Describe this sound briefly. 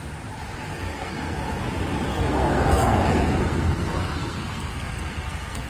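An SUV driving past on the road.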